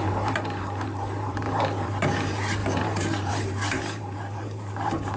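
Wooden spoon stirring a thick raspberry and chia seed jam mixture in a metal saucepan, with irregular scrapes and knocks against the pan over a steady low hum.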